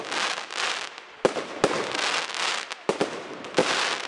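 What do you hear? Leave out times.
Aerial fireworks display.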